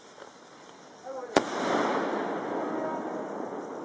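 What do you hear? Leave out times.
A firework going off.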